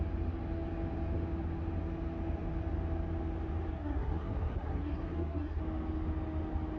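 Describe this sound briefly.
Running noise heard inside an E231-1000 series electric train car: a steady rumble of wheels on rail, with the whine of its Hitachi IGBT-VVVF inverter and traction motors, several faint tones that slowly step down in pitch as the train slows.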